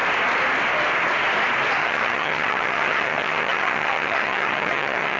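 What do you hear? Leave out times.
Audience applauding loudly and steadily for a long stretch.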